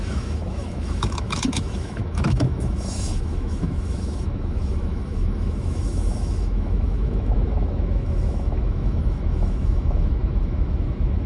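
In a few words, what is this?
car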